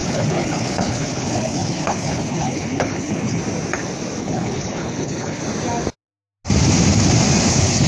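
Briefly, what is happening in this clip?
River water rushing out through a culvert in a steady roar of white water.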